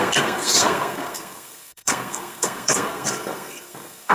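Close-miked eating sounds of biryani being eaten by hand: irregular wet mouth smacks and chewing clicks, about seven sharp ones, each trailing off. There is a brief dropout about two seconds in.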